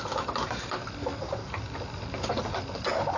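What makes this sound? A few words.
dishes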